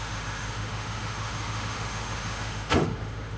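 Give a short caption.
Ford 289 cubic-inch V8 in a 1965 Mustang idling steadily with the hood open.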